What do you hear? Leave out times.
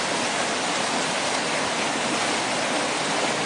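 Loud, steady rushing of whitewater churning through a river rapid.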